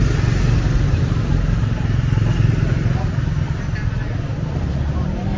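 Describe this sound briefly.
Busy street ambience: motorbike engines running and passing, over a steady low rumble.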